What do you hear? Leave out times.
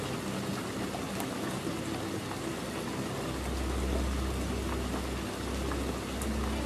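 Steady rain falling on window glass, with a few single drop ticks.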